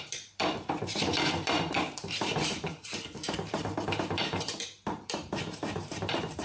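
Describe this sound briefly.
A knife scraping around the inside edge of a round cake tin to loosen a baked sponge, with irregular metal scraping and clinks.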